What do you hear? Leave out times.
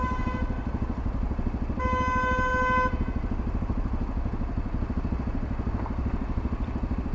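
A 125 cc four-stroke single-cylinder motorcycle engine pulling hard through the gears, its pitch climbing steadily through two long gear pulls.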